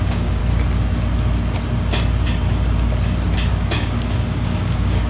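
A puppy mouthing and pawing at bread on a tiled floor: scattered small clicks, ticks and scratches of teeth and claws, a few a little sharper around the middle, over a steady low hum.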